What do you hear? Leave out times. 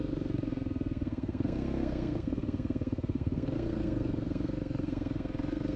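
Husqvarna 450 single-cylinder four-stroke motorcycle engine running under load as the bike is ridden over dirt. It revs up and drops back several times, with steadier stretches between.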